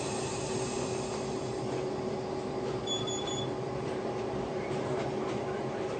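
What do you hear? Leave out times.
DQ class diesel locomotive running steadily under load at the head of a loaded ore train, a constant engine drone with a steady hum.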